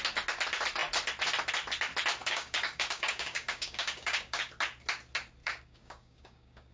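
A small audience clapping at the end of a live performance: many separate claps, thinning out and stopping about five and a half seconds in.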